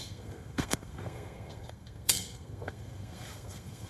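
A few sharp, hard clicks in a quiet room: one at the start, a quick pair just under a second in, and another a little past two seconds, the first and last ringing briefly.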